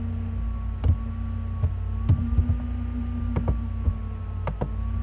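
About ten sharp, irregularly spaced computer mouse and keyboard clicks as a command is copied and pasted into a terminal, over a steady low hum with a fainter higher tone.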